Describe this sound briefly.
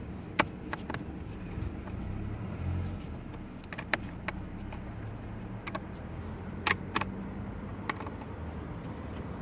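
Scattered sharp clicks and light knocks of a screwdriver and hand working on the plastic steering-column shroud, over a steady low rumble.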